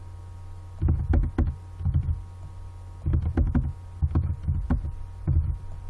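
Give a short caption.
Several bursts of computer keyboard typing and clicks, heard as quick dull thumps, over a steady electrical mains hum.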